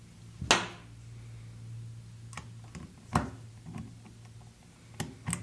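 A few sharp metallic clicks and taps as screws and parts are handled against a steel electrical box, the loudest about a second in, with a short rattle near the end. A steady low hum runs underneath.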